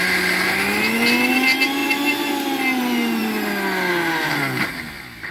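Electric mixer-grinder motor running with its steel jar, wet-grinding soaked urad dal to a paste; its whine rises in pitch and then sinks again. It is switched off about four and a half seconds in and spins down.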